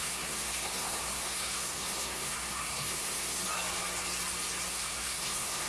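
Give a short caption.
Steady running-water trickle with a constant low hum, from the aquarium's water circulation running. A few faint, brief sounds break in now and then.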